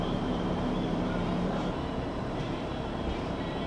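Steady running noise inside a Tatra T4SU tram car, a mix of rumble and hiss. A low hum in it drops out about two seconds in.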